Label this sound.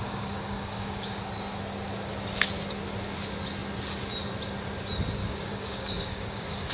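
insects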